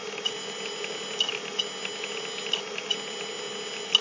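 Steady electrical hum and hiss of the recording setup, with scattered small clicks at irregular intervals.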